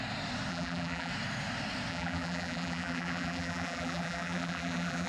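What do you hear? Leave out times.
Pilatus PC-12 single-engine turboprop taxiing, its engine running steadily: a high, even turbine whine over a low propeller drone.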